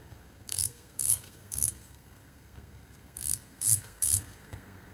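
Small bit ratchet clicking faintly as it is swung back between turns, in groups of about three clicks roughly every two seconds, while it works a screw out of the numbering stamp.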